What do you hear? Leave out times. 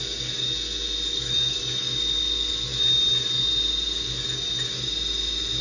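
CNC milling machine spindle running with a steady high whine while a drill cuts dry through a ZK60A magnesium billet, over a low machine hum that pulses on and off.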